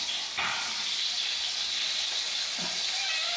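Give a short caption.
A young kitten meowing again and again.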